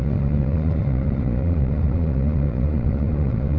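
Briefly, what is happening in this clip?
Airbus A320's jet engines at takeoff thrust heard from inside the cabin: a loud, steady roar with a constant hum-tone running under it through the takeoff roll and climb.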